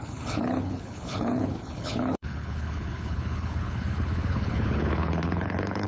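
Scania V8 truck engine revved in repeated quick blips through tall straight exhaust stacks, about one rev a second. After a sudden cut, a Scania tractor unit's engine pulls away under load, growing louder and rising slowly in pitch.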